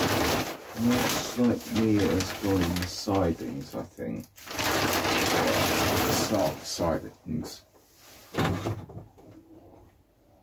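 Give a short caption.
Birds cooing, pigeon- or dove-like, over a rough noise that drops out briefly a few times.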